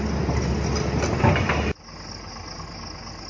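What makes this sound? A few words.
excavator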